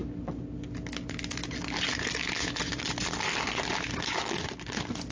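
Crinkling of a foil trading-card pack wrapper, loudest from about one and a half to four and a half seconds in, after a few light clicks of cards being handled.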